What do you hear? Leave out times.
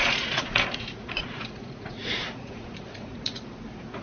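Small plastic Lego pieces clattering and clicking as they are picked out of a loose pile on a wooden tabletop.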